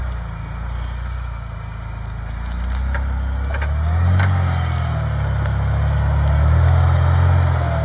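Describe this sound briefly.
Engine of a modified off-road truck running at low speed, its revs rising and falling as it crawls over rough ground, growing louder as it comes closer. Occasional sharp cracks of branches under the tyres.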